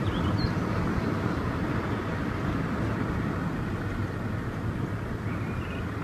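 Steady road and engine rumble of a moving car, heard from inside the car. A few faint bird chirps come through at the start and near the end, and there is a brief knock at the very end.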